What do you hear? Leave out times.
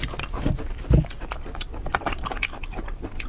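Eating sounds of spiced beef bone marrow: irregular chewing, biting and mouth smacks, with a metal spoon scooping marrow from the bones.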